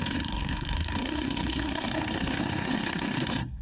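Power tool running with a rapid hammering action under load, a fast even chatter, that cuts off abruptly near the end.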